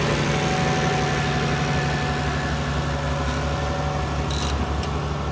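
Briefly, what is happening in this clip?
Massey Ferguson tractor's diesel engine running steadily under load while pulling a disc plough.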